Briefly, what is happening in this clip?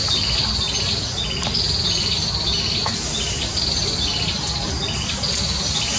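Forest insects calling.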